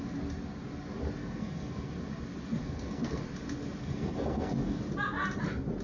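Heritage railway passenger train running, heard from inside the carriage: a steady rumble with a low hum and a few knocks from the wheels on the track. A short high-pitched squeak comes about four and a half seconds in.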